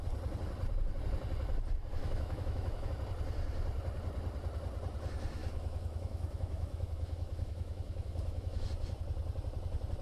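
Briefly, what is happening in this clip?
Suzuki SFV650 Gladius 650 cc V-twin engine running at low speed through tight figure-eight turns.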